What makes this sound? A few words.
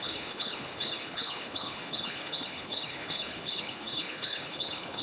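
animal call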